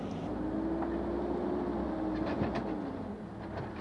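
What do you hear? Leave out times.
Hidromek backhoe loader's diesel engine running and revving as it works the front loader bucket.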